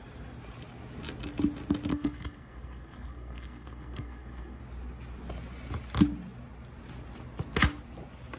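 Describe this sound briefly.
Scattered small clicks, soft cracks and a few sharper knocks as gloved hands twist and break a dead iguana's neck to take off the head.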